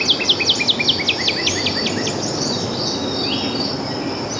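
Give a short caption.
Outdoor ambience: an insect, likely a cricket, trilling steadily in a high, evenly pulsed note throughout, while songbirds sing in bursts of quick descending notes.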